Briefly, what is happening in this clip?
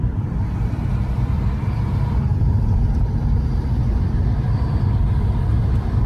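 Car cabin noise while driving: a steady low rumble of engine and tyres on the road, heard from inside the car.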